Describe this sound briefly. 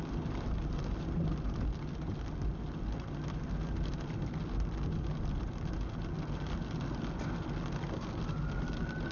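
Steady low rumble of a car driving on wet streets in the rain, heard from inside the cabin.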